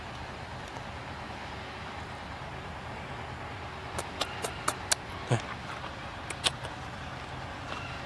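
Steady outdoor background noise with a low hum and hiss. A run of sharp clicks and one short falling tone come about three and a half to six and a half seconds in.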